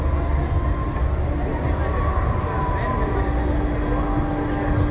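Steady low rumble with a constant machine hum, unchanging throughout, from the ride's machinery running while the capsule waits on the ground.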